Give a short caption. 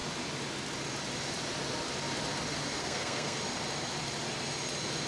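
Electric arc welding on a large steel roller coaster track tube: a steady crackling hiss from the arc, with a low steady hum beneath it.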